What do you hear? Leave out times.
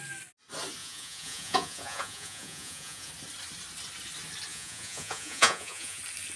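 Vegetables sizzling in a black wok over a wood fire as a metal ladle stirs them, scraping and knocking against the pan.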